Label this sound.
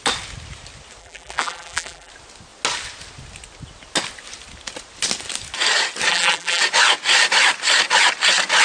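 bow saw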